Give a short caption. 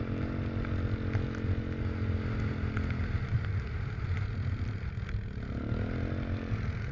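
Quad (ATV) engine running while riding.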